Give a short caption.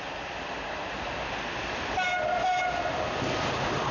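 Freight train hauled by an FS E.652 'Tigre' electric locomotive passing at speed.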